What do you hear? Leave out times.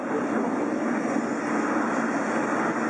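Boeing 777-300 twin-engine jet airliner on final approach, its engines giving a steady rushing noise.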